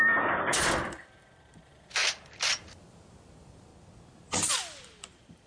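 AEA HP Standard Custom .25-calibre PCP air rifle shooting at steel silhouette targets. There is a sharp shot about a second in, two short clicks a moment later, and another shot at about four and a half seconds followed by a brief falling ring.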